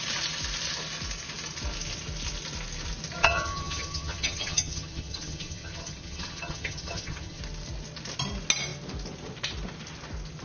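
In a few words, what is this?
sizzling food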